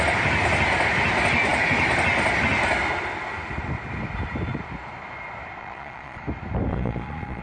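An express train's LHB passenger coaches rush past at speed, wheels clattering on the rails. The sound drops about three seconds in as the last coach goes by, then fades away as the train recedes.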